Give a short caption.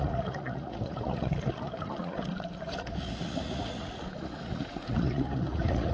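Scuba diver breathing through a regulator underwater.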